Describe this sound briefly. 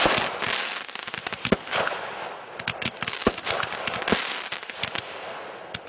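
Fireworks display: a rapid run of sharp bangs from shells bursting overhead, mixed with dense crackling.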